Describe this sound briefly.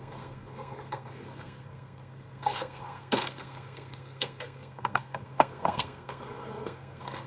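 Light clicking and scraping of small metal parts handled at close range, as an Allen bolt is turned into a scroll saw's blade holder by hand.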